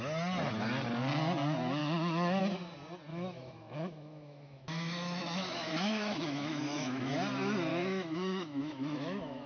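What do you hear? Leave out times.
KTM 85 SX two-stroke motocross bike engine revving hard, its pitch rising and falling over and over as the throttle opens and closes.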